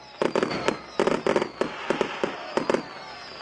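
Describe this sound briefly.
Fireworks display going off: rapid, dense volleys of sharp bangs and crackling.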